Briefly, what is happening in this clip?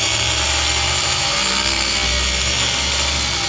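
A power tool's motor running continuously with a steady whine, with a deeper low rumble that comes and goes.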